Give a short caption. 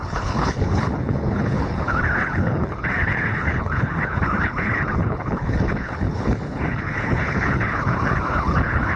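North Sea surf washing and breaking right around a camera held at water level.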